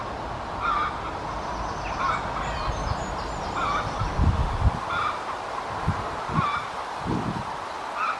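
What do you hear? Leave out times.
Chicken clucking.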